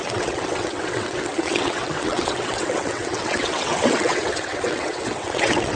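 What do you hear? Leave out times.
Shallow river water rippling and rushing over a stony riffle around an inflatable kayak, a steady wash with a few small splashes.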